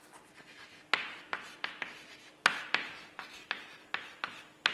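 Chalk writing on a blackboard: a run of short, sharp taps and scratchy strokes, irregular and two or three a second, starting about a second in as a word is written out.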